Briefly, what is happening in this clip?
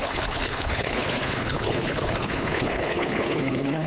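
Wind rushing over the microphone and tyre noise from a mountain bike riding on a loose gravel dirt road.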